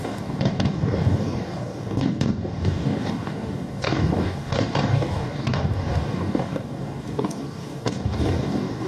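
Aerial fireworks shells bursting: about ten sharp bangs at uneven intervals, several coming in quick pairs, over a continuous low rumble.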